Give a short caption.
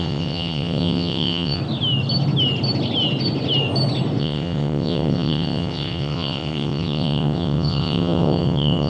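A songbird sings three phrases, each a quick run of short downward-sweeping notes. Beneath it.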